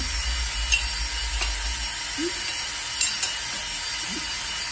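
Cordless drill spinning a priming rod to drive the oil pump of a Chrysler 440 V8, pre-oiling the engine. Its low hum stops about two seconds in, and a few sharp metal clinks come from the wrench turning the crankshaft.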